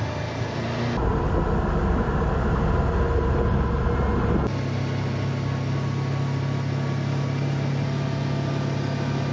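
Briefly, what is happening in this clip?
Side-by-side UTV engine running as the machine drives slowly, heard from on board.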